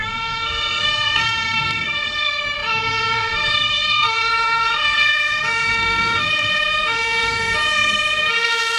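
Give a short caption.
Several two-tone emergency sirens (German Martinshorn) from police and fire-service vehicles, each switching back and forth between two notes, overlapping out of step, over engine and tyre noise as the vehicles pass.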